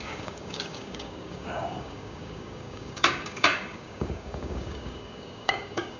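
Stainless-steel frame rails and teak slats of a folding camp table being handled and set down, with a few sharp metallic clacks: two about half a second apart midway, and a few more near the end.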